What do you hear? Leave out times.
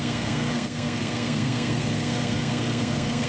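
Drum coffee roaster running, with a steady motor and fan hum. Over it is the rough, continuous rasp of freshly roasted beans being swept around the cooling tray by its stirring arm.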